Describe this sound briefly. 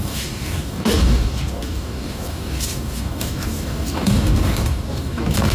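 Bodies hitting the tatami mats as the attackers take breakfalls from aikido throws.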